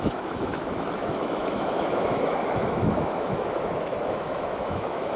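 Heavy rain pouring onto a street in strong wind, a steady rushing hiss that swells a little mid-way, with a few low thumps of wind on the microphone.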